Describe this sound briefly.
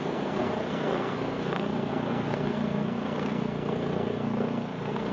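Eurocopter EC155 helicopter running at a steady, even level, its rotor and twin-turbine sound unchanging.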